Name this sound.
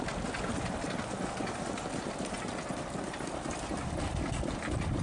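horse hooves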